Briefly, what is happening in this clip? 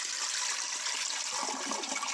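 Toilet flushing, with water rushing down through the bowl.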